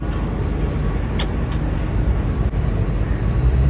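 Steady low rumble of outdoor background noise, with a few faint ticks about one and a half seconds in.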